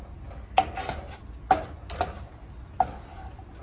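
Wooden spoon knocking and scraping against a nonstick frying pan while stirring diced onions in butter: about half a dozen uneven knocks, each with a short ring from the pan.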